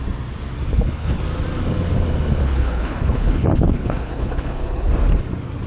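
Wind rumbling on the microphone over the noise of road traffic, with a few stronger gusts.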